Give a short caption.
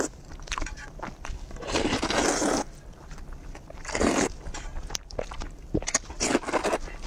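Close-miked eating: biting and chewing with many short wet mouth clicks, and several longer slurps of hot-and-sour glass noodles sucked up from chili broth.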